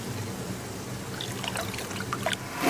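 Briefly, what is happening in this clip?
Vacuum toilet flushing.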